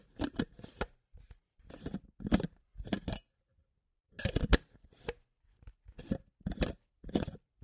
20180428 Opening and closing a small, metal coffee canister
can, canister, container, Foley, handling-noise, metal, metallic, onesoundperday2018, tin